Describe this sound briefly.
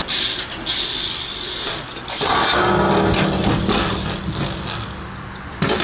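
BMX bike tyres rolling on wet concrete.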